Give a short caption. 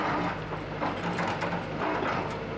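Hydraulic rock breaker on a Kobelco excavator hammering rock in rapid, steady blows over the excavator's running engine.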